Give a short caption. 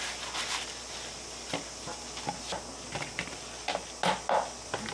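Paper towel rustling and crinkling with a few light taps as okra pods are patted dry.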